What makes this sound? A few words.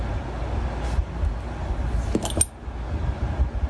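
glass bottle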